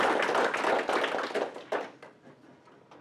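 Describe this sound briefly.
Small audience applauding.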